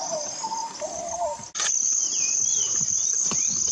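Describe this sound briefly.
Insects chirring steadily in grassland scrub, a continuous high-pitched chorus.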